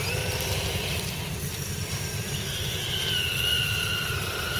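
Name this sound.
RC truck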